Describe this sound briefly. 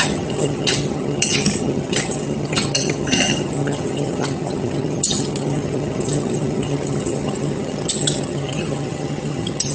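A person eating instant noodles.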